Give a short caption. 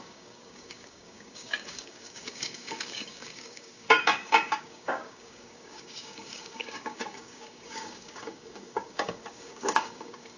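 Scattered small clicks, taps and rustles of gloved hands handling parts: a clear plastic windshield being worked into a pressed-steel toy truck cab.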